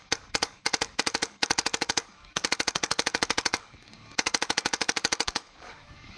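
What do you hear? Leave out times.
Paintball marker firing.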